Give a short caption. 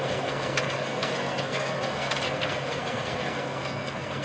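Case IH Steiger 620 Quadtrac's diesel engine pulling hard under load as it drags a 9-shank ripper through very hard, dry ground, running steadily. Many quick clanks and rattles come from the tracks and ripper. The sound fades slowly as the tractor moves along.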